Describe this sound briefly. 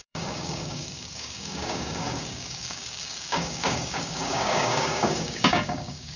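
Steak frying in a ridged cast iron skillet: a steady sizzling hiss of hot fat.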